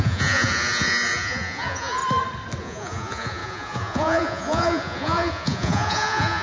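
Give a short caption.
Basketball being dribbled on a hardwood gym floor during play, with players' and spectators' voices calling out, echoing in a large gym.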